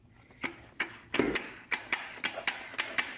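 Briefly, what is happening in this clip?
TH400 direct clutch drum being twisted back and forth as it is worked down into the transmission case, giving irregular light metal-on-metal clicks and clinks with some rubbing between them as its clutch plates and splines find their engagement before it seats.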